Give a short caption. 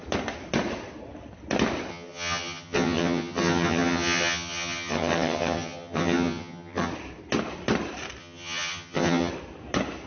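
Fireworks display.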